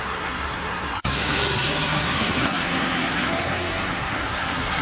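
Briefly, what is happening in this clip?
Steady road and engine noise of a moving vehicle, heard from inside it through a dashcam's microphone.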